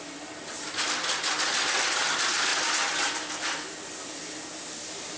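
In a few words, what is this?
air blow gun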